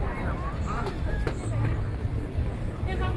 Walking through the Night Market, Traffic Sound, Tourist, Various shops voices
Sony PCM D50+ Soundman OKM II